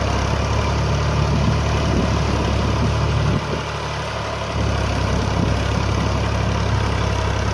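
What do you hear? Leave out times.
Fiat 480 tractor's three-cylinder diesel engine running steadily under load while pulling a plough through dry soil.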